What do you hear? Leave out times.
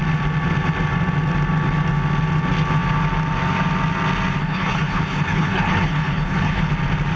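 Motorcycle engine running steadily at cruising speed, mixed with wind and road noise, heard from a camera mounted on the bike.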